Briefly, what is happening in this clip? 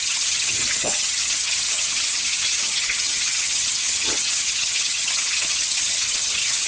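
Slices of pork belly sizzling steadily on a hot grill plate, a constant frying hiss with fine crackles of fat.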